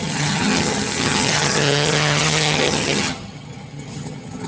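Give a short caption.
GM G-body drag car's engine idling.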